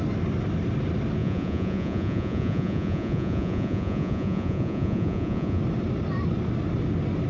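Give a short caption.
Steady cabin noise of a jet airliner in flight: a low, even rumble of engines and airflow, heard from inside the cabin near the wing.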